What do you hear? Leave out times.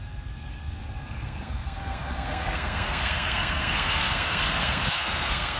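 Air Europa Boeing 787's jet engines at takeoff thrust through the takeoff roll and liftoff.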